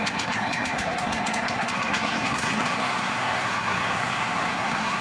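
Predator 3200/4000-watt portable generator's engine running just after a pull start, fast and uneven at first, then settling into a steady run about two and a half seconds in. It is burning off old, stale fuel.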